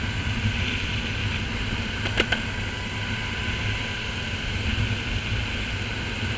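Steady low rumble and hiss of a small vehicle rolling along a paved path, with faint steady high tones over it and one brief click about two seconds in.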